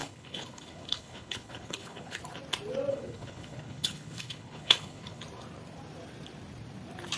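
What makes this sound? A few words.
chewing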